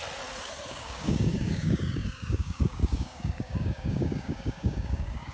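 HPI RC buggy's motor running at speed as the buggy drives off across the sand, a high-pitched whine that sweeps down and back up. From about half a second in, wind buffets the microphone in heavy gusts.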